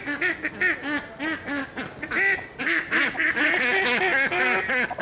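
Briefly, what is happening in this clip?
Several drakes quacking loudly and obnoxiously, short calls one after another almost without a break.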